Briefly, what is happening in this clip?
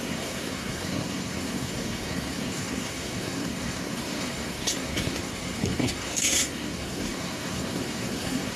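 Wooden mortar and pestle being handled while lime is squeezed into it.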